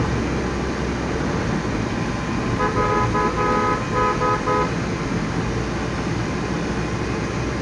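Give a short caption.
Steady road and engine noise heard from inside a moving car's cabin.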